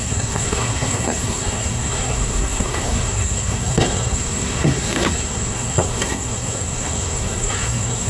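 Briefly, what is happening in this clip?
Night insects trill in one steady, high, unbroken note.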